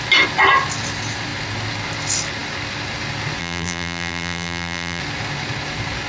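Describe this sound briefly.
Scattered sharp clicks and knocks of metal hand tools against a steel sand-casting flask and packed moulding sand.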